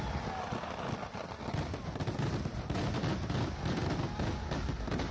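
Vedikkettu fireworks barrage: dense firecrackers and shells going off in rapid succession, a continuous crackle of many sharp bangs that grows denser about one and a half seconds in.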